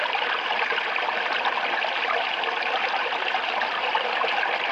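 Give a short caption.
Small brook trickling and splashing over a low rocky step into a shallow pool, a steady babble of running water.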